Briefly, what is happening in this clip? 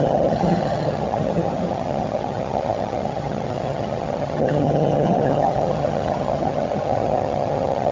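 Scuba diver breathing through a regulator underwater.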